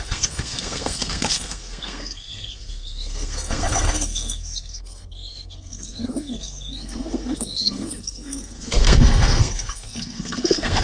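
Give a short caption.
A loft flock of domestic pigeons cooing.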